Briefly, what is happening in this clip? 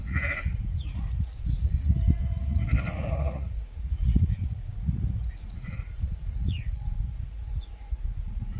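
Sheep in a grazing flock bleating several times, single calls spaced out over a low rumble, with short high-pitched chirps in between.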